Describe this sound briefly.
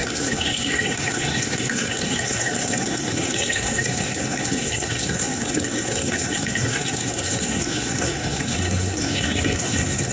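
Aquarium water bubbling and trickling steadily from the tank's aeration, with a constant patter of small bubble pops.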